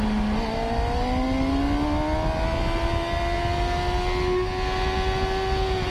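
Sport motorcycle engine under load, heard from on board: a level note, then revs climbing steadily from about half a second in as the bike accelerates out of a corner, easing back a little near the end, over low wind rumble.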